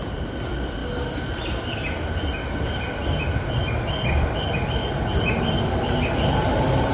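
Tokyo Waterfront Area Rapid Transit 70-000 series electric train starting to pull out of the station, its running rumble growing steadily louder. From about one and a half seconds in to well past the middle, high chirping tones alternate between two pitches a few times a second over it.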